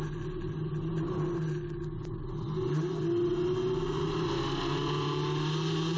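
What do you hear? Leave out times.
Engine of a front-wheel-drive Hornet-class dirt track race car, heard from inside its cockpit, running hard under racing load. Its pitch dips briefly and climbs again several times as the driver lifts off and gets back on the throttle.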